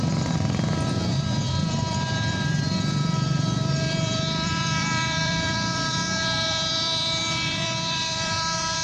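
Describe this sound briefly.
JR 205-series KRL electric commuter train sounding its long warning horn (Indonesian railway signal 35, the long blast) as it approaches the level crossing.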